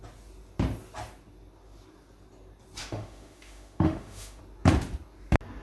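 High-heeled shoes knocking on a hard hallway floor, a handful of separate footsteps at uneven spacing, the loudest two near the end, followed by a short sharp click.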